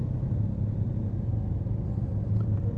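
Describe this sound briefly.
Motorcycle engine running at low speed through a slow ride, a steady low drone heard from the rider's seat.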